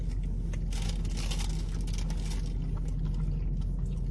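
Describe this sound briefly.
Steady low hum of a running car heard inside its cabin.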